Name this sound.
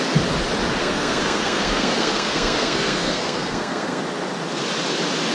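ocean surf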